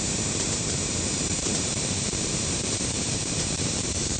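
High-voltage arc crackling continuously at the wire and cap of a foil-wrapped saltwater bottle capacitor, heard as a dense, even static-like hiss.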